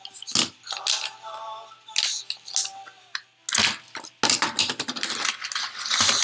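A blade cutting through the seal on a cardboard bat tube, then hands pulling crumpled paper packing out of the tube: a run of sharp scrapes and clicks, turning to denser paper rustling about three and a half seconds in.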